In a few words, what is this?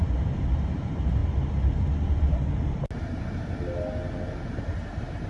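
diesel engine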